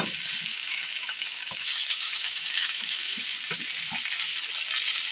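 Sliced potatoes and onions sizzling in a frying pan while a spatula stirs them, scraping and knocking against the pan now and then.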